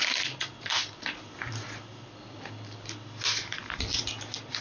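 Clear plastic packaging bag crinkling and rustling as a small FPV radio receiver is handled and pulled out of it, in short irregular crackles, with a busier burst about three and a half seconds in.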